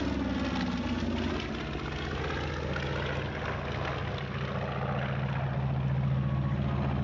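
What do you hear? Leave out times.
North American B-25J Mitchell's twin Wright R-2600 radial engines running loud and steady in a close flyby. A sweeping whoosh accompanies the pass, and the tone falls slightly as the bomber goes by and banks away.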